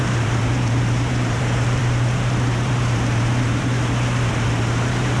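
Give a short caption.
Piper Turbo Saratoga in flight: its turbocharged six-cylinder engine and propeller make a steady, loud low drone over a constant rush of air noise.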